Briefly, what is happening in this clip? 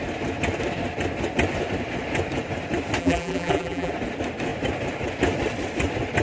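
Small fishing boat's engine running steadily with a rapid, even knocking beat.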